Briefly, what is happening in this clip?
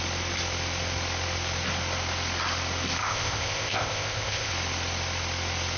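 Steady low hum and a faint high tone.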